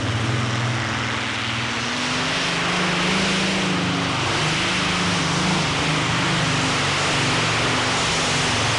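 Unlimited-class pulling tractor with three or more supercharged engines running under full load as it drags the weight sled, a loud, dense engine sound with a wavering pitch over heavy hiss. It grows louder about one and a half seconds in, holds, and drops off just at the end.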